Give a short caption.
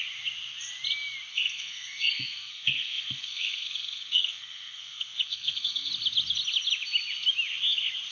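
Nature ambience of many birds chirping and twittering together, laid over the video as a background track.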